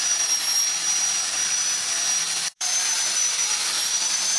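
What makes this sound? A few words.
angle grinder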